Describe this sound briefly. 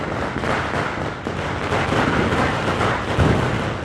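Many fireworks and firecrackers going off at once in a dense, unbroken crackle of pops and bangs, with a couple of heavier booms.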